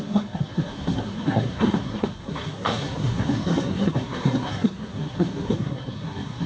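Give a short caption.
Wheels of an LHB passenger coach clattering over rail joints and points as an express train runs into a station, heard through an open coach doorway. The wheels make a continuous rumble and rush of noise dotted with irregular clicks and knocks.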